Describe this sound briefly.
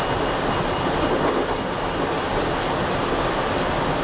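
Silverliner V electric train's horn sounding long, long, short, long.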